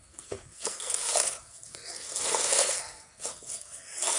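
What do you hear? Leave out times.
Straw broom sweeping snow off a round mosaic-topped metal patio table: three main brushing strokes with short pauses between them.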